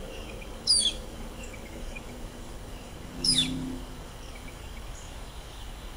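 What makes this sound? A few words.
songbird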